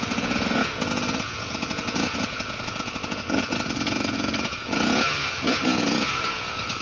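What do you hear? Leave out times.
Dirt bike engine running while riding over rough ground, the engine note surging and dropping again and again as the throttle is worked. Heard from a helmet-mounted camera on the rider.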